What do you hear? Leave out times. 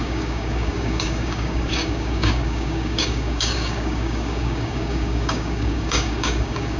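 A utensil clicking and scraping against a skillet as a tomato-based stewed salt cod is stirred: irregular taps, a couple of them sharper, over a steady low hum.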